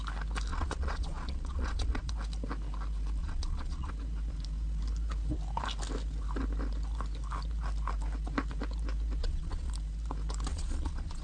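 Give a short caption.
Close-up bites and chewing of a crumbly chunk of chalk coated with paste: many small crunches and crackles, over a steady low hum.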